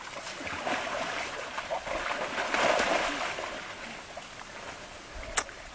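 River water sloshing and splashing, swelling up and dying away over a few seconds, with a single sharp click near the end.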